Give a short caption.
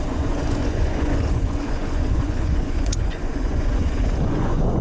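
A 2019 Commencal Meta AM 29 mountain bike rolling fast down a dirt trail: tyre noise and wind noise on the action camera's microphone.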